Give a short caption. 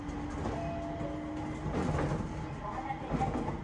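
Electric train pulling out of a station and gathering speed: its motor whine rises slowly in pitch while the wheels give a few sharp clacks over the points and rail joints.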